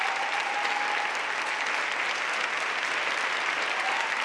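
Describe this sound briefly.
Audience applauding: dense, continuous clapping that holds at an even level throughout.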